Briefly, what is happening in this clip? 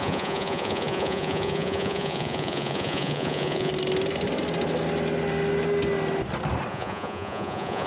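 ASV RT-75 compact track loader running under load as it pushes and scrapes hard-packed snow with a plow.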